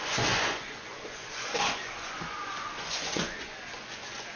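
A cardboard trading-card box being opened by hand, its flap folded back and the packs handled: three sharp knocks and scrapes of cardboard, the first, just under half a second in, the loudest.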